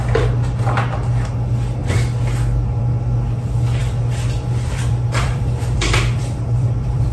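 A steady low hum runs throughout, with a few brief, faint rustles and light knocks, such as paper cards and box flaps being handled.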